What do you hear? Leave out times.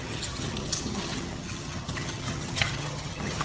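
Footsteps of several people walking, an irregular run of clicking and tapping steps over a low rumble.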